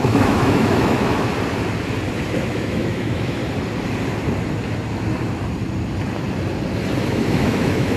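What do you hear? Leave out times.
Surf breaking on a sandy beach.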